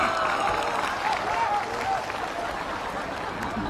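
Studio audience applauding and laughing; the laughter is strongest in the first second or two and the applause carries on, slowly easing.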